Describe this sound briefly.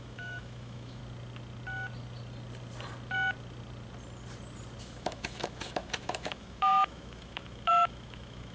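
Touch-tone beeps and dialling clicks from a DialGizmo pulse-to-tone converter, heard through a trimline phone's earpiece.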